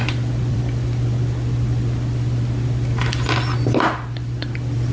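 Handling noise of crafting at a table: light rustling and small clicks, then a sharp, loud double click about four seconds in, over a steady low hum.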